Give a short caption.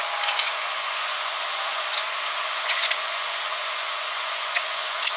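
Small sharp clicks and taps of hand tools and parts being handled on a workbench, scattered irregularly.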